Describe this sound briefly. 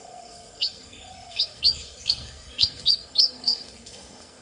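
Newly hatched chick peeping: a run of about eight short, high, upward-sliding peeps.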